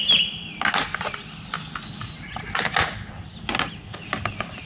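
A plastic poultry-waterer lid being scrubbed with a paper towel: a series of sharp scrapes and knocks, the loudest about a second in and about three seconds in. A few short, falling chicken peeps at the start.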